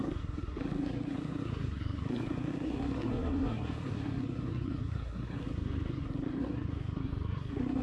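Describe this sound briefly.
Honda CRF250F's air-cooled single-cylinder four-stroke engine running under load, its revs rising and falling with the throttle.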